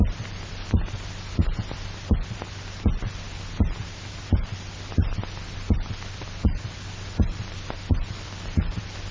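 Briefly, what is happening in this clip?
A dog's heartbeat, amplified.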